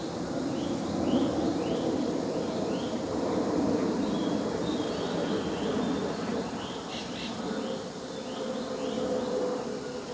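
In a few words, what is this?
insect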